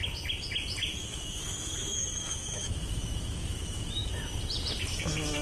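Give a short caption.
Metal ladles stirring thick mung bean porridge in a large metal pot, with irregular scraping and sloshing, over a steady high insect drone and a few quick runs of bird chirps.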